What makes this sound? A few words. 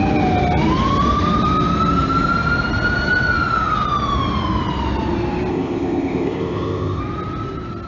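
fire engine siren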